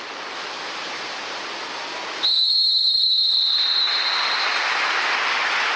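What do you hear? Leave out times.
Steady wash of water splashing and echoing pool noise during water polo play.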